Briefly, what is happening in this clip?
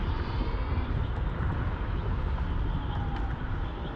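Heavy wind and road rumble from a moving electric scooter ride.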